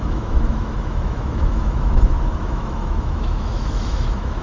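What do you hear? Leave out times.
Steady low rumble of a car's engine and road noise heard inside the cabin through a dash cam's microphone, while driving in slow, dense freeway traffic.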